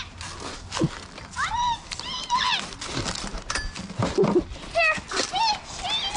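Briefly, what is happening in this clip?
Children's high-pitched voices calling and shouting without clear words, in three short bursts, with a few clicks and knocks between.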